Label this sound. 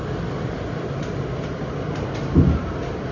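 subway train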